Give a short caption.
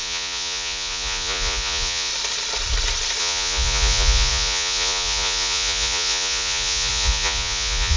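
Chunks of barramundi sizzling in oil in a cast-iron camp oven on a wood stove: a steady frying hiss.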